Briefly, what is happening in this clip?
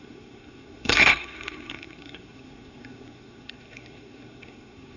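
A 2-liter bottle water rocket launching off its launcher.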